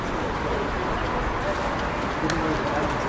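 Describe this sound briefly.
Open-air rugby pitch ambience: faint, indistinct shouts and calls from players over a steady background hiss and hum.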